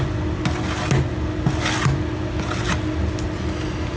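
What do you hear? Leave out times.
Plastic squeegee scraping and rubbing in repeated strokes across a guitar back, working epoxy pore filler into the wood grain.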